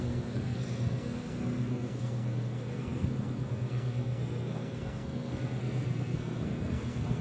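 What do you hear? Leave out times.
Walkera V450D03 electric RC helicopter flying in gusty wind: a steady whine from its motor and rotors.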